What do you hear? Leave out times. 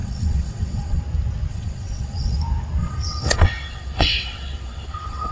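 Outdoor forest ambience: a low rumble with faint, thin, high steady tones.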